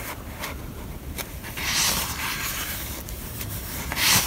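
Pages of a recipe book being turned by hand: soft paper rustling and sliding, once about two seconds in and louder near the end.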